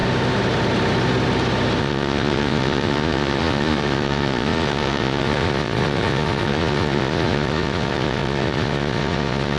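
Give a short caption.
Cessna 140's piston engine running at a steady, unchanging speed: a continuous drone with no change in pitch or level.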